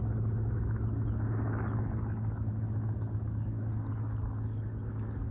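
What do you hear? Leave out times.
A steady low mechanical hum that slowly fades away.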